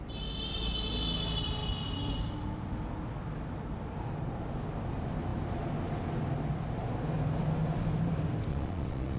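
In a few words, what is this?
kitten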